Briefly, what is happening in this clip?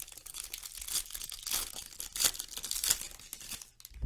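Bowman Draft baseball card packs being torn open by hand, their wrappers tearing and crinkling in long rustling stretches.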